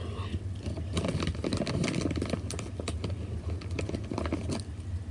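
A snack bag of Takis being handled and opened, crinkling and tearing in a quick run of small crackles from about a second in until near the end.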